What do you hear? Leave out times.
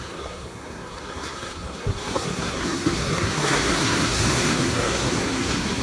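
Ocean surf washing through shallow water in three surges.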